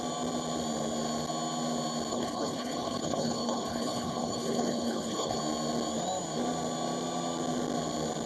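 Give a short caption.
A drone's electric motors and propellers whirring steadily, picked up close by the camera on board: a constant whine with several held tones that stays the same throughout.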